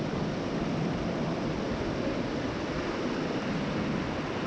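Mountain creek cascading over rocks in a small waterfall: a steady rush of water. A brief voice-like sound comes just before the end.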